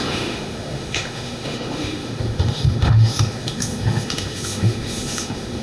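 A black plastic film sticker being laid back over a laptop's RAM and smoothed down by hand: faint crinkles and small clicks, with one louder soft knock about three seconds in.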